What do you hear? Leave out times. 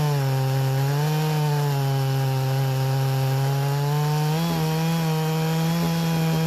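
Two-stroke chainsaw held at full throttle while cutting through a large round log. Its engine pitch sags repeatedly as the chain loads up in the cut.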